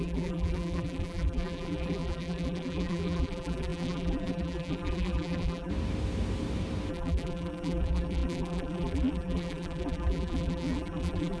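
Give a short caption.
Steady low rumble and hum of background machinery noise with faint steady tones.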